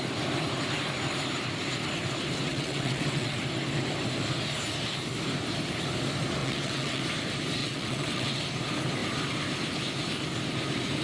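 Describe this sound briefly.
Kamov Ka-32 coaxial-rotor helicopter's twin turboshaft engines running steadily on the ground after start-up, with its two rotors turning; a continuous, even engine and rotor noise.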